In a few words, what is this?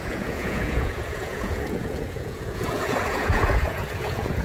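ocean waves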